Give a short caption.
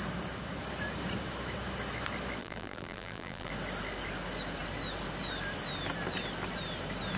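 Steady high-pitched chorus of insects such as crickets in the dusk bush.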